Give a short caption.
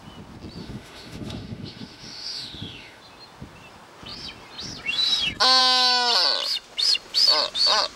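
Blue-footed boobies calling: scattered high calls.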